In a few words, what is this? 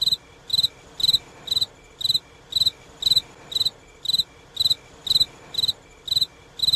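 cricket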